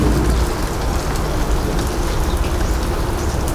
Poznan, Sobieskiego housing estate - linden tree
a linden tree with a swarm of bees and bumblebees buzzing and collecting nectar.